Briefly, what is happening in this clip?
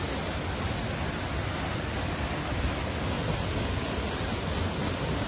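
Awosting Falls, a waterfall of about 60 feet, rushing steadily as it pours into the pool below.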